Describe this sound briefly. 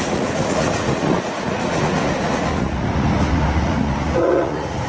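A long freight train of tank cars and boxcars rolls past at speed, its wheels making a steady rushing rumble on the rails.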